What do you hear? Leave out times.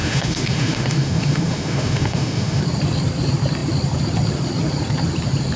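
Steady high-pitched insect chirring over a low rumble.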